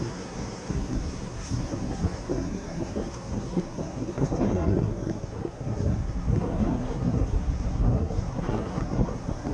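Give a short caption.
Wind buffeting the microphone in uneven gusts, over the wash of small waves running up the beach.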